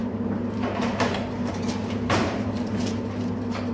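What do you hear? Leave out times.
Vulcan convection oven being loaded: the door handled and a foil-covered roasting pan set inside, giving several knocks and clanks.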